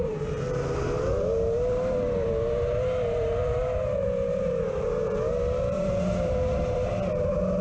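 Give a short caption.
FPV racing quadcopter's brushless motors whining, heard from the drone itself.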